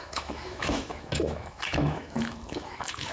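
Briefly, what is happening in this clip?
Mouth sounds of two people eating rice and chicken spinach curry with their hands: wet chewing and lip-smacking, with irregular short clicks.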